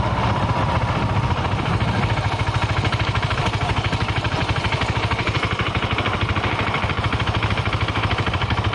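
Motorcycle engine running steadily while riding at low speed, with a loud, even, fast exhaust pulse.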